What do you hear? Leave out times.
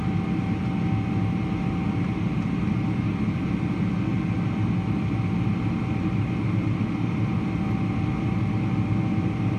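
A Boeing 777-300ER's GE90-115B turbofan engines and airflow heard from inside the cabin in flight.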